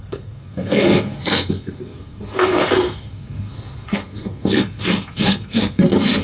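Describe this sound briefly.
Rapid back-and-forth rubbing and scraping on a laptop's CPU and aluminium heatsink plate as old thermal paste is wiped off.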